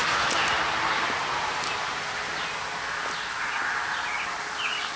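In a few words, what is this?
bird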